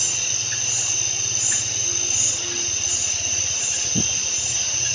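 Night-time insect chorus of tropical forest crickets: a steady high shrill, with a pulsing call repeating a little faster than once a second.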